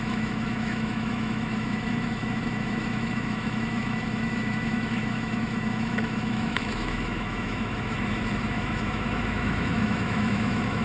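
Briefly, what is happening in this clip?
Fire engine's engine running steadily at the scene, heard from inside the cab.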